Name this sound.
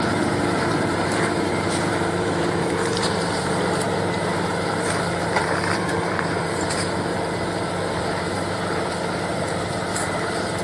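diesel engine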